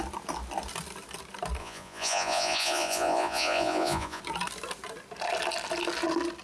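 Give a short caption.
Making custard cream: a wire whisk beating egg yolks and sugar in a glass bowl, in bursts of rattling strokes, with liquid sloshing and pouring.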